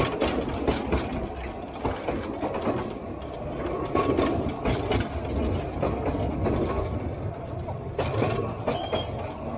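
Narrow-gauge diesel train running at speed, heard from on board: a steady low rumble with continuous rattling and clattering of the wagons and wheels on the track.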